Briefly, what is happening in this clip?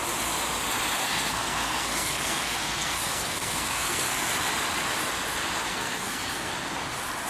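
Road traffic on rain-wet asphalt.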